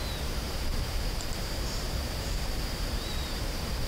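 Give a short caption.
A few faint computer mouse clicks, some in quick pairs, over quiet room hiss.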